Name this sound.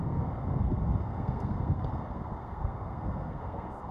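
golf shot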